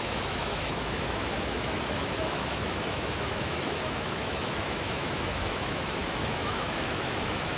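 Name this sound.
waterfall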